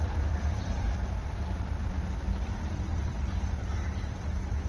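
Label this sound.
ambient noise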